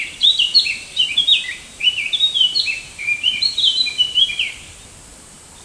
Soundscapes > Nature
Bird Chiffchaff ZipZalp Cevennes
The bird Chiffchaff (nearly solo) in the Cevvennes.
binaural-stereo, birdsong, Chiffchaff, field-recording